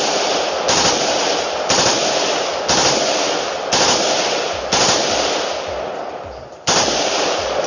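Sterling SAR-80 5.56 mm rifle fired on semi-automatic: seven single shots about a second apart, with a longer pause before the last. Each shot trails off in a long echo.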